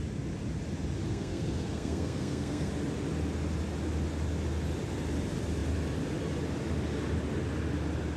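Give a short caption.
State Railway of Thailand rapid train 167's passenger coaches rolling past the platform: a steady low rumble of wheels on rail with a droning hum.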